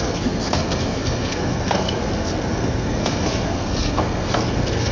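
Tennis rally: four sharp pops of the ball struck by the players' rackets, evenly spaced about a second and a quarter apart, over a steady low murmur of the crowd in the stands.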